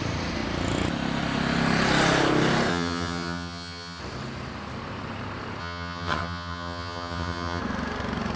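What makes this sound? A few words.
traffic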